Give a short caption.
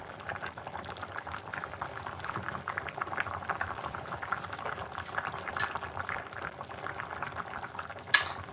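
A large pot of vegetable broth bubbling at a rolling boil on the cooker.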